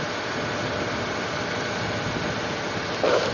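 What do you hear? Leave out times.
Steady running noise of diesel site machinery.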